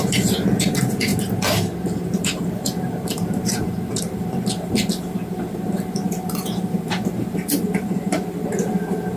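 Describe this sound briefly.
Steel spoons scraping and clicking against stainless steel plates as they stir and scoop raw rice grains in water: scattered sharp clicks.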